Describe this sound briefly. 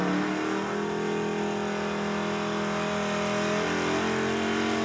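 Big-block V8 of a Ford pickup pull truck at full throttle, dragging a weight-transfer sled. Its revs climb in several steps through the run.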